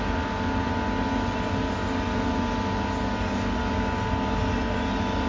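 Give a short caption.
Electric driverless metro train running through a tunnel, heard from inside the front car: a steady low rumble with a constant electric motor whine.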